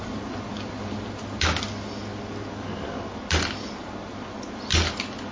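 Three sharp clicks, a second or two apart, from an X-Acto hobby knife cutting back the plastic housing of a LiPo battery connector.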